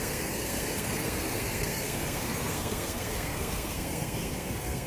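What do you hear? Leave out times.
Sea surf breaking and washing against the rocks of a breakwater: a steady rushing noise.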